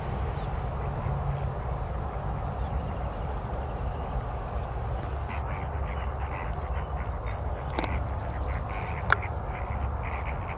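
Steady outdoor hiss, joined about halfway by a run of short, repeated animal calls, several a second; a single sharp tick near the end.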